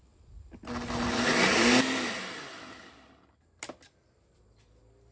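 Personal blender motor running in one stretch of about two and a half seconds, blending a thick, creamy avocado-lime sauce. It starts about a second in and winds down, followed by a single click.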